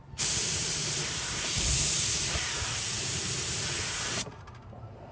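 Compressed-air gravity-feed paint spray gun spraying a coat of paint: a steady hiss of air and atomised paint that starts about half a second in and cuts off suddenly about four and a half seconds in.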